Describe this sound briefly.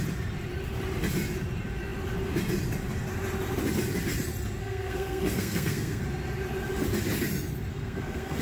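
Double-stack intermodal container train rolling past at speed: a steady, loud rumble of steel wheels on the rails with an even, rhythmic clickety-clack from the passing well cars' wheels.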